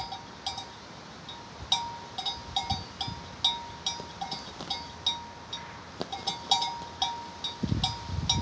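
A small metal bell clinking irregularly, about two or three strikes a second. Wind buffets the microphone at the start and near the end.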